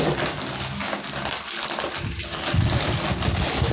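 Brown kraft paper and plastic bubble wrap rustling and crinkling in a steady run of small crackles as a parcel is torn open by hand and the wrapped bundle is pulled out.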